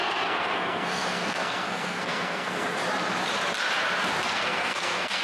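Ice hockey game ambience in an indoor rink: skates scraping the ice and several sharp knocks of sticks, puck and boards. Spectators talk underneath, over a steady low hum.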